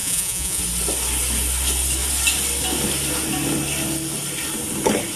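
Prawns frying in oil in a steel pot, a steady sizzle while a wooden spatula stirs the just-added masala through them, with an occasional light scrape of the spatula.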